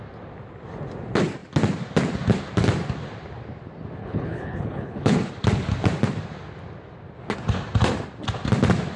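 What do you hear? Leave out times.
Aerial firework shells bursting in a display.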